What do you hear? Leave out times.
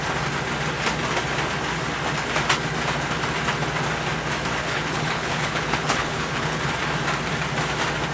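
Wood lathe spinning a cherry platter blank while a bowl gouge cuts into it, a steady loud cutting hiss over the lathe's running.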